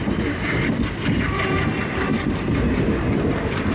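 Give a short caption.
Moving diesel-hauled express train, pulled by an ALCO WDG-3A locomotive, with wheels clattering over the rail joints, heard from on board.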